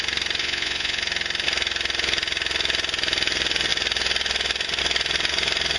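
Pneumatic impact wrench hammering steadily on a rusted 3/8 in. sump bolt of a small Briggs & Stratton engine; the bolt is seized with rust and won't turn.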